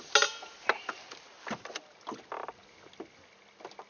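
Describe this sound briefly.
Small waves lapping and slapping against the hull of a small fishing boat: irregular short splashes and knocks.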